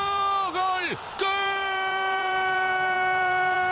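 Spanish-language football commentator's long shouted goal cry, "gooool", held on one steady pitch. It comes as a shorter first call that breaks off about a second in, then, after a brief breath, a longer second call.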